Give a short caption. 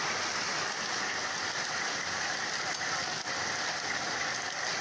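Hailstones and rain pelting grassy ground during a hailstorm: a dense, steady patter that keeps up without let-up.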